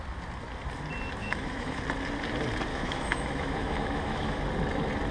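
Rolling noise of a faired recumbent cycle setting off on wet tarmac: tyre hiss and drivetrain whir, slowly getting louder as it picks up speed. Two short high beeps a little after a second in.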